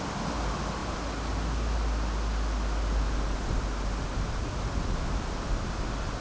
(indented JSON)
{
  "title": "quattropani - wind",
  "date": "2009-10-23 14:05:00",
  "description": "wind in trees near little village quattropani, lipari island.",
  "latitude": "38.51",
  "longitude": "14.92",
  "altitude": "348",
  "timezone": "Europe/Berlin"
}